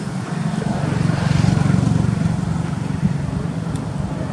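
Low hum of a distant engine, swelling about one and a half seconds in and then easing off, as a vehicle or aircraft passes.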